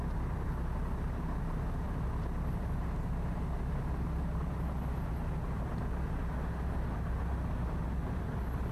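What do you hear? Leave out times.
Steady low drone of distant city traffic and engines, with a constant low hum that neither rises nor falls.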